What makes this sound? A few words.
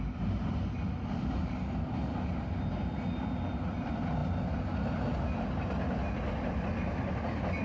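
train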